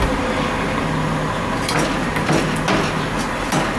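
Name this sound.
metal bowl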